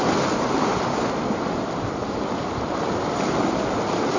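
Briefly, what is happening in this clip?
Sea waves washing and breaking, with wind buffeting the microphone.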